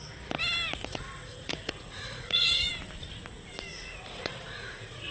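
Kitten meowing, high-pitched: two clear meows about half a second and two and a half seconds in, fainter ones near the end, with a few sharp clicks among them.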